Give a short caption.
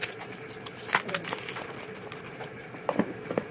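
Hands handling a smartphone and its retail box and packaging.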